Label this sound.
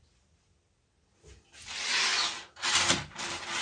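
hand rubbing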